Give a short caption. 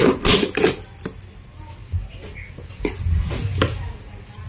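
Packing tape and plastic wrap on a cardboard parcel crackling, snapping and scraping as hands pick and cut it open: irregular clusters of sharp clicks and crinkles.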